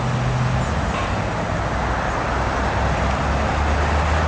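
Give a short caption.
Motor vehicle engine running with steady road noise.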